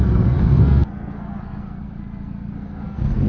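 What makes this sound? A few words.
car engine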